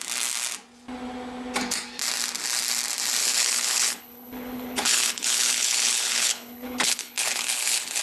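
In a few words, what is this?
welder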